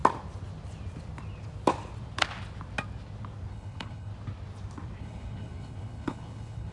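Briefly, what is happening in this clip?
Tennis rally.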